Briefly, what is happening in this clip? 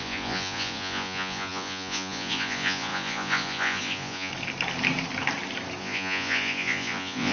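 Chicken drumsticks frying in hot oil in a pan, a steady sizzle full of crackles and pops, with a spatula stirring and turning the pieces.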